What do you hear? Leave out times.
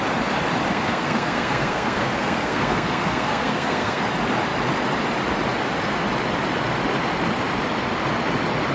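River water rushing over rocks in a rapid.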